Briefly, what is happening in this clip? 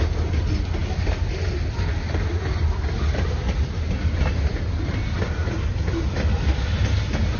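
Reading & Northern freight train rolling past: a steady low rumble.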